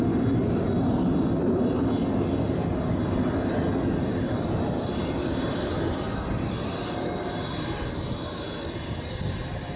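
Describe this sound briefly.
Formation of F-16 fighter jets flying overhead, their jet engines making a loud, steady rush.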